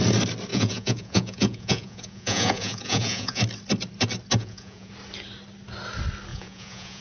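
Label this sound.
frost scraping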